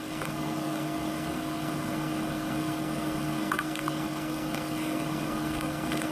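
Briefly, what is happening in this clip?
Steady low hum of a desktop computer in a small room.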